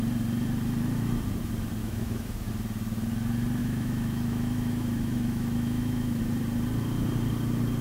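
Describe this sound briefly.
MRF 140 RC pit bike's single-cylinder four-stroke engine running at a steady, moderate pace on a rough dirt track.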